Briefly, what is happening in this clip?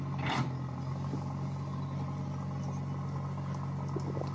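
JCB backhoe loader's diesel engine running steadily.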